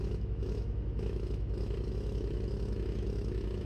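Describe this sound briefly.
An engine runs steadily at idle throughout.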